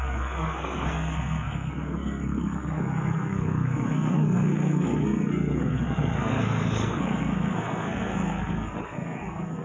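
A motor vehicle passing by, its engine sound swelling to its loudest about four and a half seconds in and then fading away.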